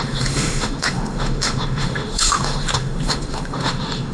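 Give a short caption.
Close-miked eating: a person chewing and crunching mouthfuls of food, with many small wet mouth clicks and crackles throughout.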